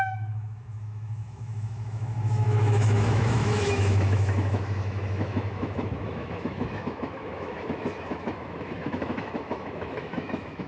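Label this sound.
passing train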